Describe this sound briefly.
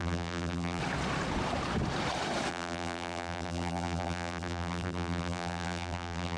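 Wind blowing across the microphone in a steady rush, with choppy lake water washing against the rocky shore.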